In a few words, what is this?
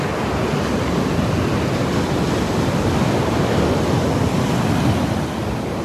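surf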